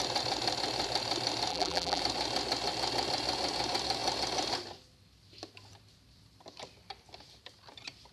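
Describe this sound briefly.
Domestic sewing machine running steadily at speed, sewing a zigzag overcast stitch along a fabric edge.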